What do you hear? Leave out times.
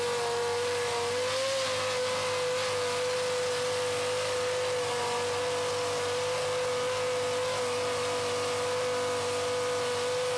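Renault R26 Formula 1 car's 2.4-litre V8 engine running in the pits.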